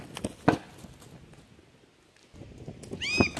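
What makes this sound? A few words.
dog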